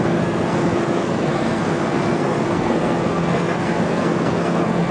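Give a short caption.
Processing-plant machinery, pumps and motors, running with a steady hum over a constant rushing noise.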